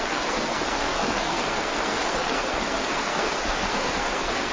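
Shallow burn flowing steadily over its stony bed.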